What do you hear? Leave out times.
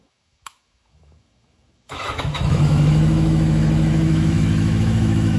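Yamaha XJ750 Seca's air-cooled inline-four starting.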